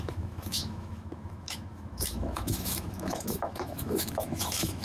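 Paper rustling and crinkling in quick, irregular crackles as hands press and smooth glued layers of paper in a journal; busier from about two seconds in.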